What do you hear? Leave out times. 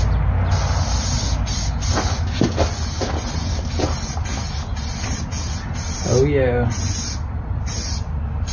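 Rust-Oleum aerosol spray can hissing as paint is sprayed in long, overlapping passes.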